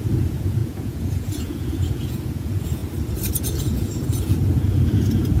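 Carving knife slicing shavings off a small wooden figure being whittled by hand: faint, short scratchy cuts in small clusters over a low steady hum.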